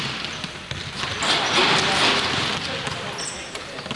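A basketball bouncing on a hardwood gym floor during a game, mixed with players' indistinct voices, with a busier stretch about a second or two in.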